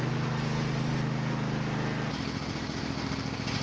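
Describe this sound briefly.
Riding lawn tractor's small engine running steadily under load while towing a snowmobile on a strap.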